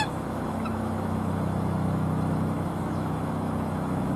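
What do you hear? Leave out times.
A low, steady engine drone whose pitch wavers slowly.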